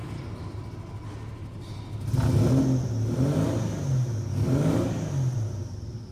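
Holden Commodore 3.8-litre V6 idling, then revved three times from about two seconds in, each rev rising and falling, before it settles back to idle near the end.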